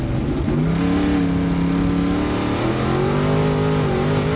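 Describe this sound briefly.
Small-block V8 engine of a dirt-track modified race car, heard from inside the cockpit.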